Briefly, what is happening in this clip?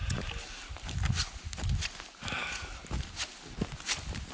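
A person breathing hard while trudging on foot through deep powder snow, with the soft crunch of boot steps.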